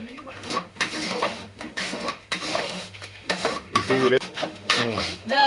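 A metal spoon stirring and scraping a thick khoya-and-sugar mixture in a metal pot, with repeated short clinks and scrapes against the pot's sides and bottom.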